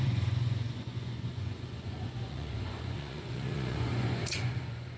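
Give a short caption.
CRKT M16-10KZ folding knife.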